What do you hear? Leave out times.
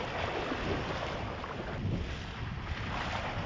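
Wind buffeting the microphone over the steady wash of water and surf on a shallow reef flat.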